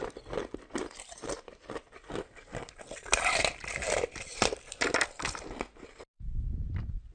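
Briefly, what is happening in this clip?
Hard ice being bitten and chewed close to the mouth: rapid runs of loud crunches and crackles.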